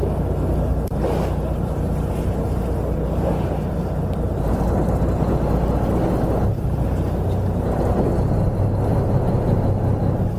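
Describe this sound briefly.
A fishing boat's engine runs with a steady low hum, along with the wash of water and wind against the microphone.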